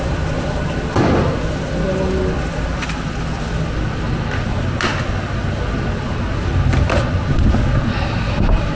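Several sharp knocks and clicks from a washing machine's lid and door being handled, the loudest about half a second in, over a steady low hum.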